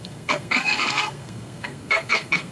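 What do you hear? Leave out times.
A domestic cat chattering in spurts: bursts of rapid clicks and squeaky, broken calls.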